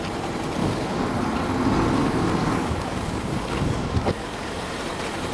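Mitsubishi light truck's diesel engine running under a heavy load as it creeps with a tall stack of logs, a steady rumble.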